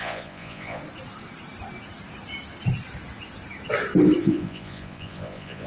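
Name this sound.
ambience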